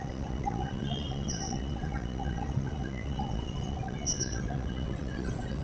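Steady distant hum of city traffic heard from high above the streets, with a few short high chirps: one about one and a half seconds in, a quick pair about four and a half seconds in, and one more at the end.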